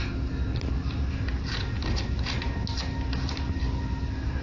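Small metal clicks and taps of mounting pins being handled and fitted into a door operator's metal mounting bracket. Two sharper clicks stand out, one about a second in and one at the end, over a low steady hum.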